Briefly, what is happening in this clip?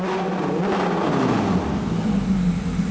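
Porsche 911 GT3 RS flat-six engine revving.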